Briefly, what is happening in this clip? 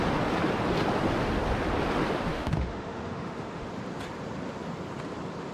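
Rushing whitewater of a creek riffle washing around a kayak as it runs through, with wind buffeting the microphone.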